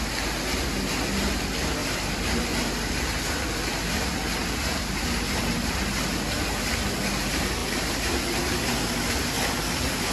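Steady rushing of running water, an even gush that does not change or break.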